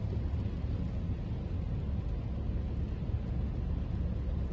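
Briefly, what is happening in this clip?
Toyota Camry driving on rain-wet streets: a steady low road rumble with tyre hiss from the wet pavement.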